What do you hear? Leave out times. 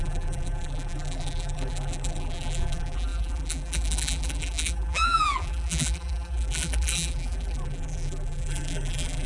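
Knife clicking and tapping on a cutting board as a fish is filleted.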